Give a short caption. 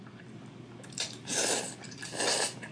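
A person eating spicy instant noodles off metal chopsticks.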